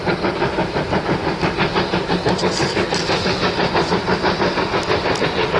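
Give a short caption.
Steam locomotive approaching under power, its exhaust beats coming in a quick, steady rhythm that grows steadily louder as it draws near.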